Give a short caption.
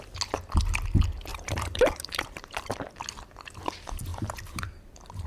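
Welsh corgi eating rice-cake and dumpling soup from a ceramic bowl close to the microphone: wet chewing, smacking and lapping, with a few low thumps against the bowl.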